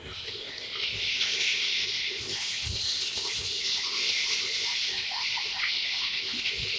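Water trickling and lapping against the pier, a steady hiss that grows louder about a second in. Partway through comes a run of short, faint rising chirps.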